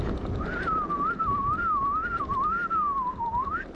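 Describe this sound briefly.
Wind rush on the microphone and rumble from an electric fat-tire bike riding a dirt trail.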